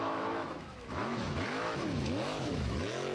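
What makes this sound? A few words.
race car engine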